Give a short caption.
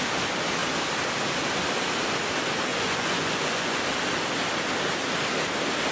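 Mountain-river waterfall pouring over rock: a steady, even rush of falling water with no breaks or changes.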